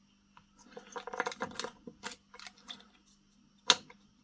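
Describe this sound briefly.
Small hard clicks, taps and rustles of a UK three-pin plug being handled. The plastic plug body knocks against the bench and a cartridge fuse is pushed into its clips.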